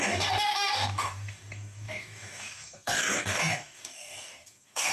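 A child laughing in quick pulses for about a second, then two coughs, the first about three seconds in and the second near the end.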